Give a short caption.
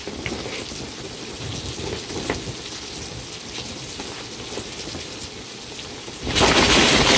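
Hands handling a paper-lined plastic tub.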